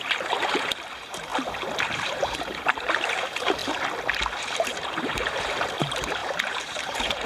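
Choppy lake water slapping and gurgling against the hull of a kayak (a Wilderness Systems Aspire 105) as it is paddled through waves, in irregular small splashes.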